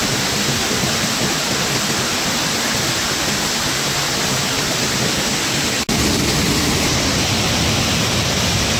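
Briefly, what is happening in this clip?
Waterfall: a steady rush of falling water.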